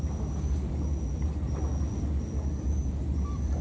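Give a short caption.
Outdoor ambience: a steady low rumble.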